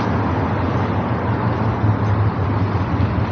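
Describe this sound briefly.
City street traffic noise: car engines and tyres going by in a steady wash with a constant low hum, and a few faint light ticks.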